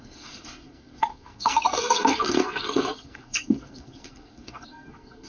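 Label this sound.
breathing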